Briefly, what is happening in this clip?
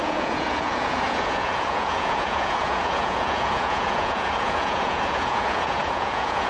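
WAP7 electric locomotive's horn.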